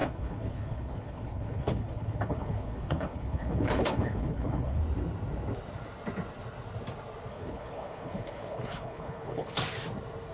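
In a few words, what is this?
train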